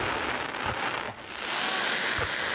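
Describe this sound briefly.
A 1088-shot fireworks cake firing.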